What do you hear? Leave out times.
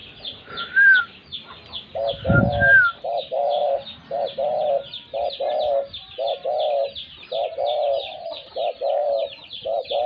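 Birds calling together: constant rapid high chirping.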